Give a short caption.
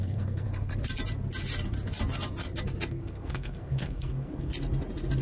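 Angle grinder with a thin cut-off disc cutting through steel bar.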